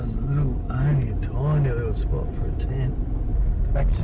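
Low, steady rumble of a car driving slowly, heard from inside the cabin, with a person's voice sounding over it in short rising and falling phrases.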